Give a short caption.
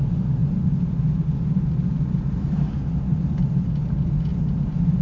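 Car driving on a paved country road.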